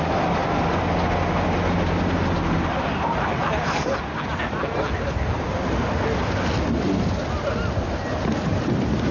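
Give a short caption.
Heavy vehicles and machinery running in a coal-mine yard, a continuous industrial rumble.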